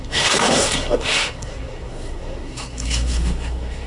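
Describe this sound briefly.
A knife cutting and tearing raw chicken meat away from the breast bone, with scattered small clicks of handling.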